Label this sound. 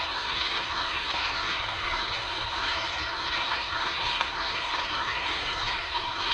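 boat motor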